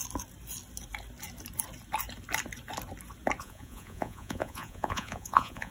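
Husky chewing a cube of fruit just taken off a fork: a run of small, irregular crunches and mouth clicks.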